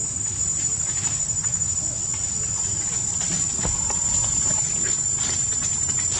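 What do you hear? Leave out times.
A steady high-pitched drone of insects.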